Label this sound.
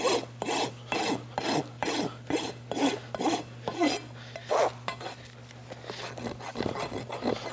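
hoof rasp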